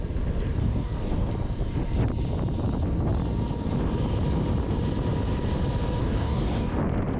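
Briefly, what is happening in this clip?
Electric skateboard riding at steady speed: wind rushing over the microphone and wheels rolling on pavement, under a faint steady whine. A few sharp knocks come through during the ride.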